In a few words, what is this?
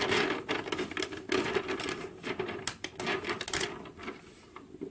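sticker sheet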